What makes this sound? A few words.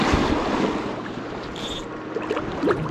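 river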